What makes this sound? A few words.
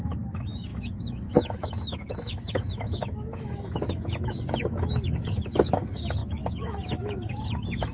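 chick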